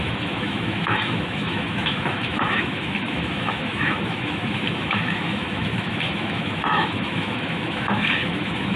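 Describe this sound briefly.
Kitchen knife cutting tomatoes into wedges over a wooden chopping board, giving irregular sharp taps against a steady frying sizzle.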